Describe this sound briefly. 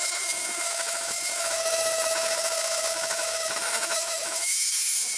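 Electric angle grinder running with its disc against the steel of a splitting wedge, grinding the mushroomed top off the striking end: a steady motor whine over a grinding hiss.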